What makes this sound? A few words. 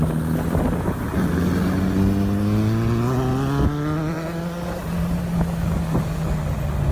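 motorcycle exhaust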